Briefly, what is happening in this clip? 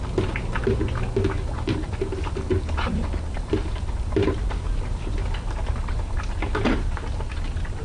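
Puppies eating from plastic bowls: scattered small clicks and chewing sounds over a steady low hum.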